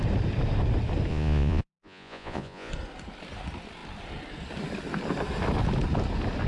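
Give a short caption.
Wind buffeting the microphone on a moving mountain bike over a dirt forest trail, mixed with tyre noise and scattered knocks and rattles from bumps.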